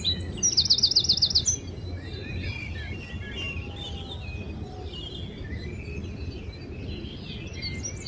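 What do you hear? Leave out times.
Birdsong.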